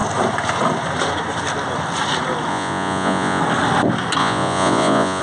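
Long screwdriver levering against the inside of a Maruti WagonR's sheet-metal boot lid to push out a dent, giving a few sharp metallic clicks and knocks, the loudest about four seconds in, over a steady background hiss.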